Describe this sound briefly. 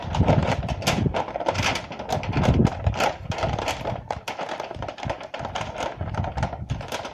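Dense, irregular knocking and clattering of corrugated metal roofing sheets and wooden beams being handled and worked on the ground.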